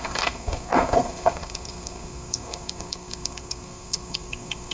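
Sheets of paper handled and turned over on a desk: a few short rustles and knocks in the first second and a half, the loudest a little under a second in, then faint light ticking.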